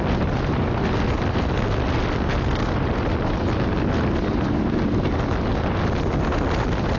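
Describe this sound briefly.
Steady wind noise buffeting the microphone of a camera on a moving adventure motorcycle, with the engine and tyres on a gravel road running underneath.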